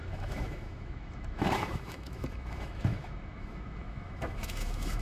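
A cardboard LEGO set box being handled: one sharp knock about one and a half seconds in, a softer tap about a second later, and light scuffing near the end, over a low steady hum.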